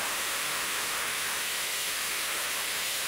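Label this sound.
wind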